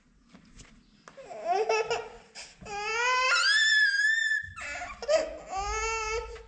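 Baby laughing in bursts, with one long, very high squeal in the middle. It starts after about a second of quiet.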